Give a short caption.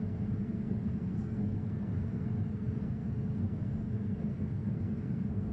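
Cabin noise inside a Boeing 787-9 in climb: a steady, deep rush of airflow and Rolls-Royce Trent 1000 engine noise with a steady hum running through it.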